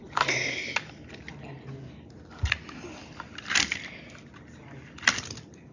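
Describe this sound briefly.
Plastic toy cars being fitted into a plastic toy-track launcher.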